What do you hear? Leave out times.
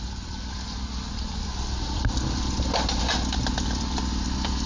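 High-pressure drain-jetting machine running: a steady low engine hum under the hiss of water spraying.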